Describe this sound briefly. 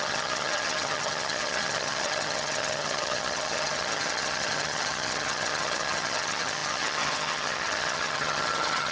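Honda CR-V's 2.4-litre i-VTEC four-cylinder engine running steadily under the open bonnet.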